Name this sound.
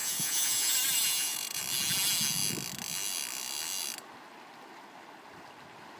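fishing reel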